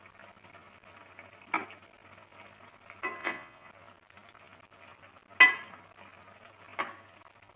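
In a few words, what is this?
stirring pot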